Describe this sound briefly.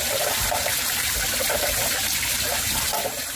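A machete splitting and stripping green bamboo into thin strips: scattered sharp cracks and knocks over a steady rushing background hiss.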